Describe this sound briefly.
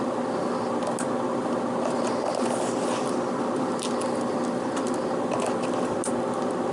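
Metal swivel clasps of a Coach Mollie 25 tote's leather crossbody strap clicking and lightly rattling as the strap is handled and clipped onto the bag's rings.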